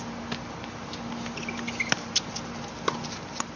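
Tennis ball struck by rackets and bouncing on a hard court during a rally: a string of sharp pops, the loudest a little past halfway, over a steady low hum.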